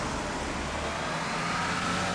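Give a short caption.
Suzuki GSX1400 (GY71A) 1400 cc air/oil-cooled inline-four with a Baby Face exhaust, idling steadily with a low, even exhaust note.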